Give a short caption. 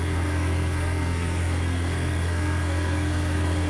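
Boat's outboard motor running steadily under way, a loud, even drone.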